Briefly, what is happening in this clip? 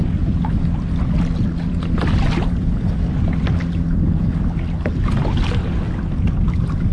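Wind buffeting the microphone on a fishing kayak, with water moving against the hull and a few short knocks or splashes, over a faint steady low hum.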